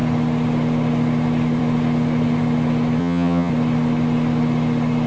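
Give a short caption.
Microwave oven running: a steady, unchanging hum.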